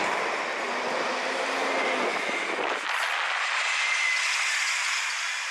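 Dennis Trident Alexander ALX400 double-decker bus driving past close by and pulling away, its engine and road noise loud, with a brief high whine about four seconds in.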